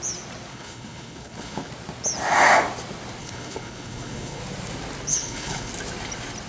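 A bird's short high chirps, heard three times a few seconds apart, with a single short, loud, breathy whoosh of air about two seconds in.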